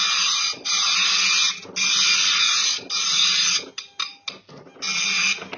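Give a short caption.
Epson LQ-300+II 24-pin dot-matrix printer printing lines of text.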